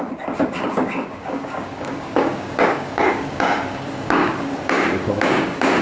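Hammer blows on metal. A patter of lighter knocks comes first, then about eight sharp, ringing strikes at a little under two a second.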